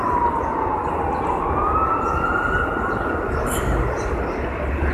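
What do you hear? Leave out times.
Emergency-vehicle siren on a slow wail.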